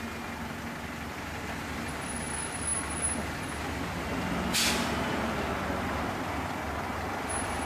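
Bus engine running steadily, with one short, sharp hiss of air from the air brakes about four and a half seconds in.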